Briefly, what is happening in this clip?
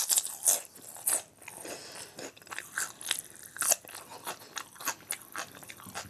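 Close-miked eating sounds: wet chewing of dal and rice eaten by hand, with crunchy bites of raw salad and many sharp, irregular mouth clicks, loudest in a few clusters.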